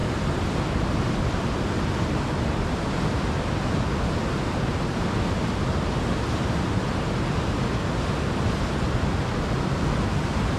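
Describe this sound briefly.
River rapids rushing in a steady roar of whitewater pouring over rocks.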